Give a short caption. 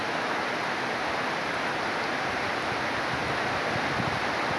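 Heavy rain falling steadily on tea bushes and trees, a loud, even hiss without a break.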